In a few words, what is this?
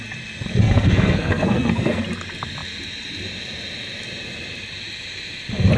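scuba bubbles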